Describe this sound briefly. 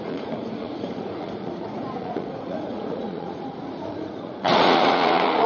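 Low murmur of a large sports hall.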